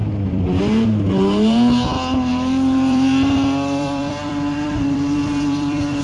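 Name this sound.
motorcycle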